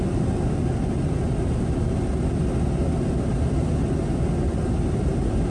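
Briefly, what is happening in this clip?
Steady low rumble of a bus's engine and tyres on the road, heard from inside the passenger cabin while it drives along.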